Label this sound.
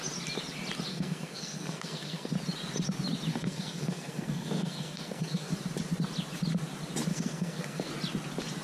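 car door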